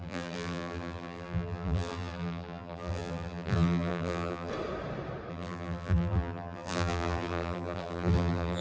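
Badminton play: players' feet thudding on the court floor every second or two, with a sharp racket smack on the shuttlecock about halfway through.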